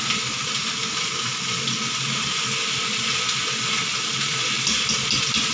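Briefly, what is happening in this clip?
Pot of chicken soup at a rolling boil, giving a steady bubbling hiss, while the fat is skimmed off the surface. The skimmer and ladle clink lightly against the pot in several short runs of ticks.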